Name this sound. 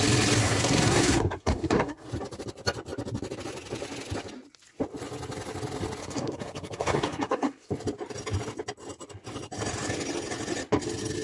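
wire brush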